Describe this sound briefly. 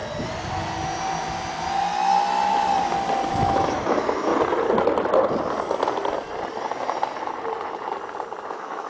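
Brushless electric motors of a four-propeller EPP foam RC C-130 Hercules model whining as the propellers spin, the pitch rising and falling with the throttle as it taxis.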